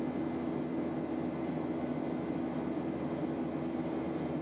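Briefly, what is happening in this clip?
Steady jet airliner cabin noise in flight: engine and airflow drone with a constant low hum, unchanging throughout.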